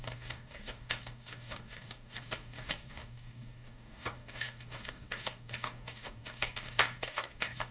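A tarot deck being shuffled by hand: a quick, irregular patter of cards slapping and sliding against each other, several a second without a break.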